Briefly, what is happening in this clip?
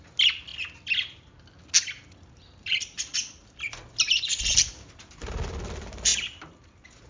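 A flock of budgerigars chattering: bursts of rapid high chirps and warbles from many birds at once, broken by brief lulls.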